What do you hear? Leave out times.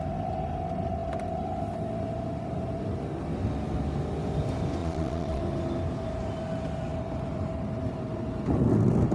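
Steady road and traffic noise heard from a moving vehicle.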